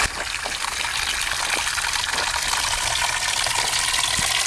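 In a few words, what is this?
pouring water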